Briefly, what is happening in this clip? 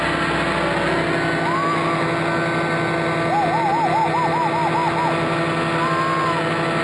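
Radio-controlled helicopter running in flight: a steady whine of motor and rotors made of several held tones.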